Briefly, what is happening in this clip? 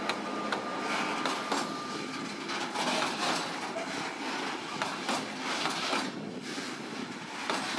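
Container freight train rolling past behind an ÖBB Taurus electric locomotive, 1116 070.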